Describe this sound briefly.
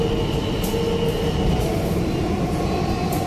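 Dubai Metro train running between stations, heard from inside the front car: a steady hum of motors and wheels on the rails.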